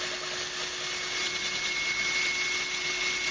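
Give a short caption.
Power drill running steadily as its bit grinds into a glass bottle under a stream of water from a hose spray nozzle. The sound grows a little louder.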